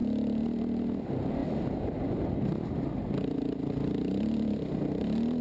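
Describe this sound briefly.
Honda CRF450X dirt bike's single-cylinder four-stroke engine, heard from a helmet-mounted camera, revving up and dropping back again and again as the rider accelerates and shifts on the trail.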